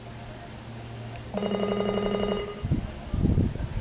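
Electric bell ringing for about a second, the judges' start bell telling the show-jumping rider to begin the round. It is followed by a few loud, low, muffled bumps.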